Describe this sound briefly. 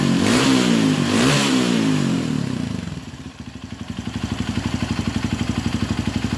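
Honda CRF150L's single-cylinder four-stroke engine running through its stock muffler with the insides hollowed out, giving a mellow exhaust note.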